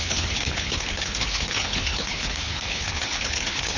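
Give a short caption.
Steady rain falling on garden shrubs, grass and leaves: an even hiss dotted with many sharp ticks of separate drops, with a low rumble underneath.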